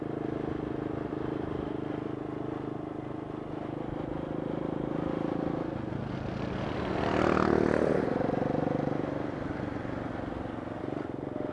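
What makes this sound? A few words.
motorcycle engine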